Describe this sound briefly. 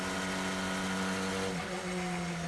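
Open-cockpit race car's engine heard from the cockpit at track speed, holding steady notes that jump in pitch several times as the car shifts down from fifth to third gear. Wind and road noise run under it.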